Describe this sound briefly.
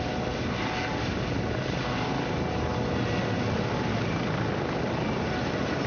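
Airbus EC135 twin-turbine helicopter with a Fenestron tail rotor running at flight power as it lifts off, hovers low and moves away. Steady rotor and engine noise with a constant high turbine whine.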